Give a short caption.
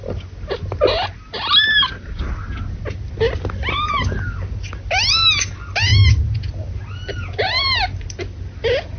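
Newborn kitten squeaking loudly for its mother.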